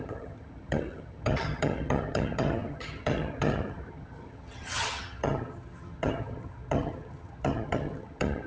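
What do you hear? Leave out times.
A stylus tapping and scraping on an interactive touchscreen board during handwriting.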